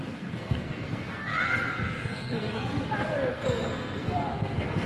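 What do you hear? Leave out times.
A basketball bouncing on a wooden sports-hall floor, irregular knocks echoing in the large hall, over the chatter and calls of players' voices.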